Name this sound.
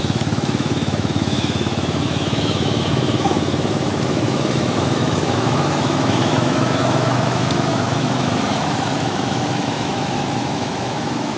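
engine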